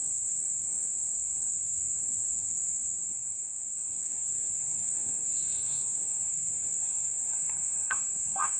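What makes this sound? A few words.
waterhen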